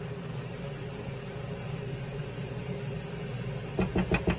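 Stove range-hood fan running with a steady hum. Near the end, a quick run of about eight knocks as a spoon stirs the rice and tomato sauce against the pan.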